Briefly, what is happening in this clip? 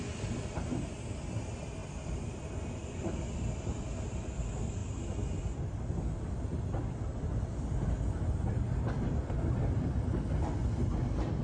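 Andrew Barclay steam locomotive 'Colin McAndrew' on the move.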